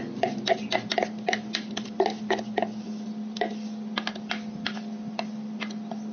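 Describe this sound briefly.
Wooden spatula scraping coarsely chopped green chillies out of a glass chopper bowl into a glass bowl. Light clicks and taps of wood on glass come now and then.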